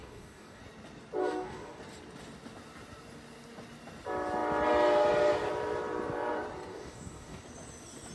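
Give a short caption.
Amtrak train's horn sounding a short blast.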